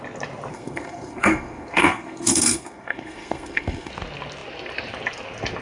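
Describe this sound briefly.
A pot of spicy fish stew simmering on a gas stove, bubbling with many small pops.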